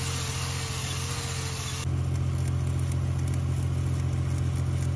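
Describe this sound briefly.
Engine-driven welding rig running steadily, with the crackle of a 7018 stick-welding arc.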